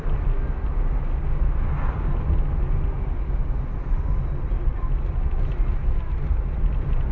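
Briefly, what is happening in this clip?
Steady low rumble of road and engine noise inside a moving car's cabin.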